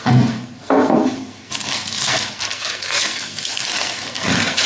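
Two short bumps from a rigid cardboard box lid being handled, then tissue paper crinkling and rustling as it is unfolded.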